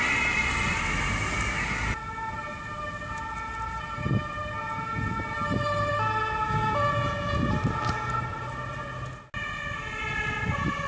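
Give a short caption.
Ambulance two-tone sirens (German Martinshorn) sounding as the vehicles drive past, stepping back and forth between two pitches.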